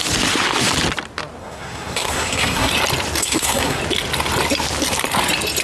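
Rake scratching through loose, dry garden soil, a dense gritty crackle of stroke after stroke, with a short pause about a second in.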